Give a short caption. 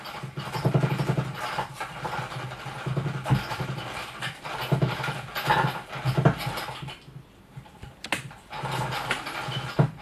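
Small battery motor of a motorised cat toy whirring as it swings a feather lure around, with frequent sharp clicks and taps.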